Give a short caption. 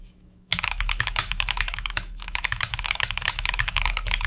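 Typing on a modded Keychron K12 60% mechanical keyboard: a fast, dense run of keystroke clacks with a couple of brief pauses.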